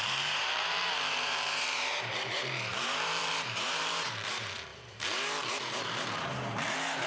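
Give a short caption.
Mega truck's big engine revving hard, its pitch climbing and falling again and again as the throttle is worked.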